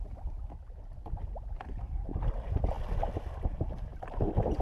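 Water sloshing and splashing beside a small boat's hull, over a steady rumble of wind on the microphone, with a few light knocks; the splashing picks up about halfway through and again near the end.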